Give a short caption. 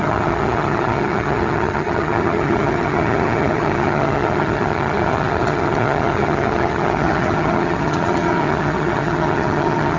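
Nissan 300ZX (Z32) twin-turbo's VG30DETT V6 engine idling steadily.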